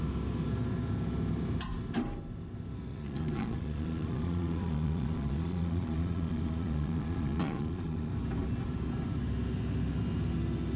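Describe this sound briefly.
Case CX80 excavator's diesel engine and hydraulics running steadily, heard from inside the cab.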